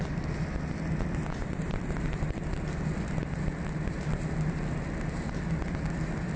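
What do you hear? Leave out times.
Electric arc welding crackling and sputtering over a steady low machine hum.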